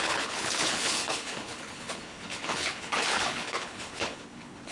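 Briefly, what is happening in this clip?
Brown paper takeout bag crinkling and rustling as it is handled, in irregular bursts that are loudest in the first two-thirds.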